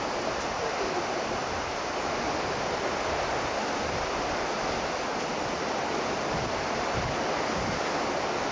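Steady rushing roar of a waterfall, with wind buffeting the microphone as an irregular low rumble.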